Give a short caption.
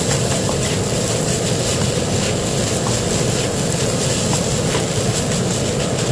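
Egg fried rice being stir-fried in a nonstick wok: a steady sizzle under the soft scraping of a spatula turning the rice, with occasional faint ticks.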